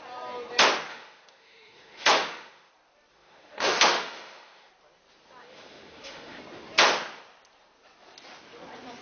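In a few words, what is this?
pistol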